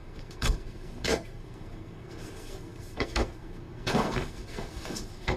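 Hands handling and opening a cardboard trading-card box on a table: a series of irregular knocks and taps of the box against the table, with a cluster of them in the second half.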